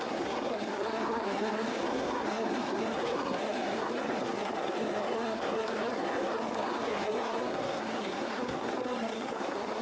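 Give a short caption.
Coastguard search-and-rescue helicopter hovering overhead during a winch lowering.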